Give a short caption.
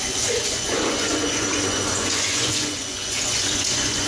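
Tap water running into a kitchen sink while dishes are washed by hand, with scattered clinks of dishes and cutlery.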